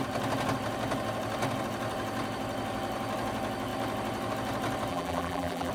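Juki HZL-F600 domestic sewing machine running steadily at speed, its needle stitching rapidly and evenly while the quilt is moved freely under it in free-motion quilting.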